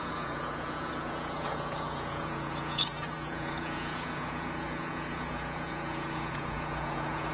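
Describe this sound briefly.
A high-pressure drain jetter's engine runs steadily in the background.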